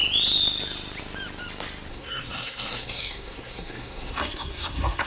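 Rainforest ambience: a steady high-pitched insect whine with repeated short chirping calls over it. The whine cuts off suddenly near the end.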